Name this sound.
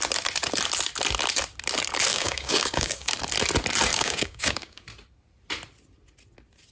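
plastic wrapper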